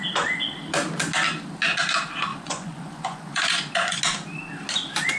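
Irregular light metallic clicks and taps of a pick tool working against the exhaust manifold and its gasket while the gasket is lined up on the studs.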